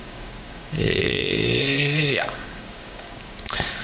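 A man's drawn-out hesitation sound, a long 'uhh', starting about a second in and dropping in pitch at its end, followed near the end by a couple of sharp clicks, from the computer mouse.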